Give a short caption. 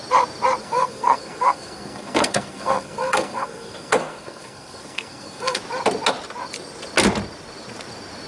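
A car engine runs as the car pulls up.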